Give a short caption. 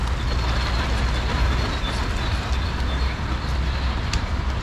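Steady outdoor background noise: a low rumble under an even hiss.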